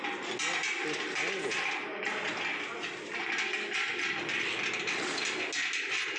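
A few sharp metal clinks and knocks as the eye-nut swing-bolt clamps on the flange of a stainless steel filter housing are handled. Voices talk underneath.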